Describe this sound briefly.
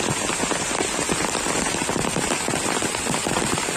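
Heavy rain falling steadily on a pond's surface and the leaves around it, a dense, even patter of countless drops.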